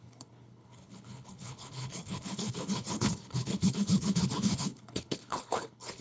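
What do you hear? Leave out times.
A hacksaw cutting through a thin tube clamped in a vise. A few light handling clicks come first.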